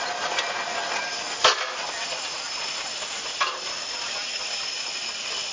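Steam shovel working, its steam engines giving a steady loud hiss, with three sharp knocks about two seconds apart, the loudest about one and a half seconds in.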